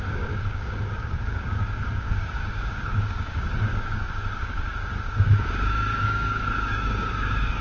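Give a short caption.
Honda CRF250L's single-cylinder four-stroke engine running at low speed on a dirt track, with uneven low thumps from throttle and bumps over a steady high-pitched whine.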